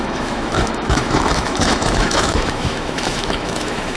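A box cutter slitting the plastic packing tape on a cardboard parcel while hands handle the box: irregular short taps, scrapes and crinkles, busiest in the first half.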